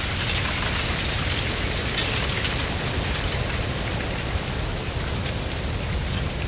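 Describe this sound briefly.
Mistral wind blowing through a stand of giant reed (Canne de Provence, Arundo donax): the dry canes and leaves rustle and fizz steadily over a low wind rumble. A few sharp ticks stand out.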